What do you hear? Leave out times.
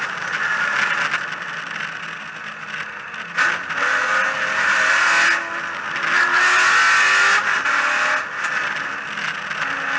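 Race car engine heard from inside the cockpit at speed: a long full-throttle pull rising in pitch.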